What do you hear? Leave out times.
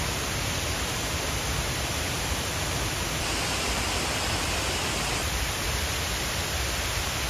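Steady rushing noise of outdoor ambience, even and without distinct events, changing slightly in tone at a few cuts.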